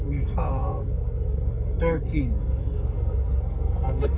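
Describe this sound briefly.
Inside a semi-truck cab while driving: the diesel engine and road rumble drone steadily and low.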